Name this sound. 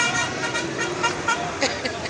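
car horn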